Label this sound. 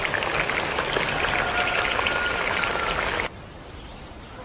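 sizzling food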